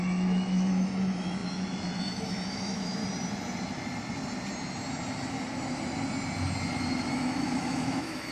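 Bell 206 helicopter's Allison 250 turboshaft engine starting up, a whine slowly rising in pitch as the turbine spools up and the main rotor begins to turn.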